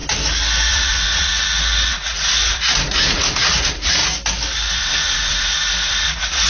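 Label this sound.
cube-solving robot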